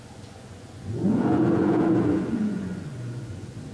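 A motor vehicle driving past. Its engine swells and rises in pitch about a second in, peaks, then drops in pitch and fades away. Under it is a steady low hum.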